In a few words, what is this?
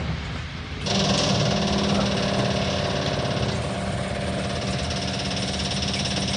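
car starter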